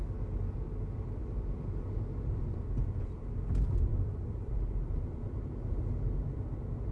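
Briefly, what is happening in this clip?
Cabin sound of a Volkswagen Vento TSI sedan driving in town traffic: a steady low engine and road rumble.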